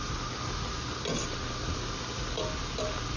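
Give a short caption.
Churro dough deep-frying in hot oil: a steady sizzle broken by irregular sharp pops and clicks.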